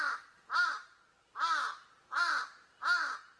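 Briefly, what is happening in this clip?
Crows cawing in harsh threat calls, about twenty caws in runs of several at a time with short pauses between runs.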